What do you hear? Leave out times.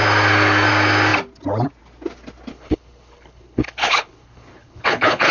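Power drill boring through a brass sleeve; the motor runs steadily.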